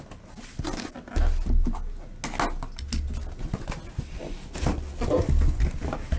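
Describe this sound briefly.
Plastic shrink wrap being torn and crinkled off a cardboard box, with irregular rustling and a few sharp knocks and scrapes as the box is handled.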